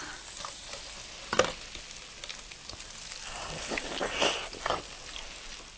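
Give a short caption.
Thin plastic Pepsi bottle crinkling and crackling as it is peeled off a block of frozen cola, with scattered clicks and sharp cracks.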